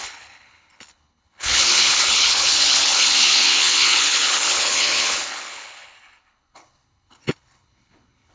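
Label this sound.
angle grinder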